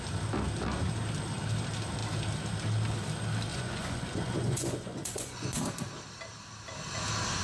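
Gas stove burner being lit: several sharp clicks from the knob and igniter about four and a half to five and a half seconds in, then the gas catches and the flame burns with a steady hiss near the end. A couple of light knocks about half a second in.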